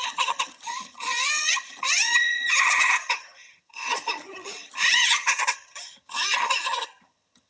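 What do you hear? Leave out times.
A young child's high-pitched voice squealing and laughing in about six short bursts, the pitch swooping up and down.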